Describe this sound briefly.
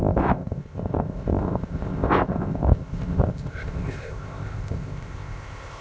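Wind buffeting the microphone of a moving car, in uneven gusts over the car's steady low road and engine rumble.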